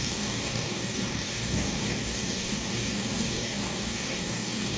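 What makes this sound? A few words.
faucet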